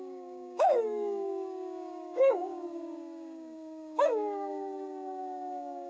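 A chorus of wild canine howls, several voices overlapping. Three new howls start about a second and a half apart, each rising quickly and then holding a long, slowly falling note.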